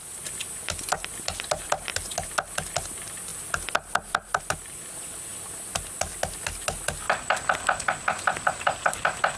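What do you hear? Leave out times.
Knife mincing garlic and red chili on a thick wooden chopping block.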